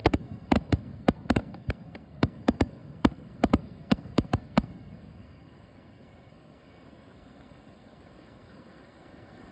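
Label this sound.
fireworks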